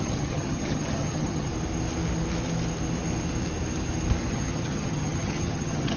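Steady low buzzing drone of Asian giant hornets' wings, with a faint steady high whine above it and a single soft knock a little past the middle.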